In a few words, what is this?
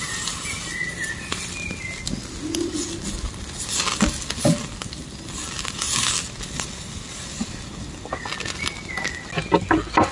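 campfire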